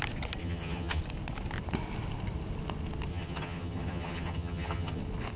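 Bonfire of a burning cardboard box crackling, with irregular sharp pops and snaps over a low steady hiss; the loudest pops come about half a second in.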